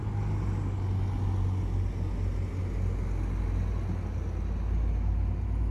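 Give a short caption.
Diesel engines of heavy dump trucks running, the engine speed rising and falling several times.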